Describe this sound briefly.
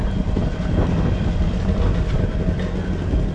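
Steady low hum of a fishing boat's diesel engine running, with voices faintly in the background.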